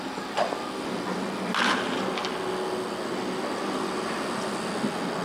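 Sharp crack of a bat striking a baseball about one and a half seconds in, ringing briefly, with a couple of fainter knocks around it over a steady open-air background.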